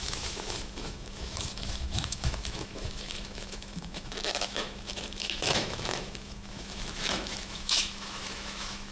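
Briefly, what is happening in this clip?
Plastic shrink-wrap being torn off a book and crumpled, with irregular crackles and rustles.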